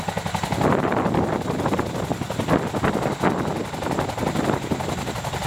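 Boeing CH-47 Chinook hovering low, its tandem rotors beating out a rapid, continuous blade chop over the steady rush of its twin turboshaft engines.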